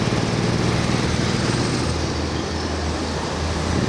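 Several go-kart engines running together on the grid, a steady, unbroken drone.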